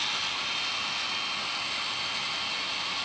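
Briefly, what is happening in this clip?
Makita DGA504 cordless angle grinder running steadily at full speed with a high whine.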